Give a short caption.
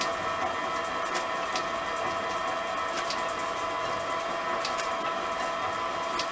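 Pillar drill running steadily with a constant motor hum while a fly-cutter bores out a wooden bearing block, with light, irregular ticks.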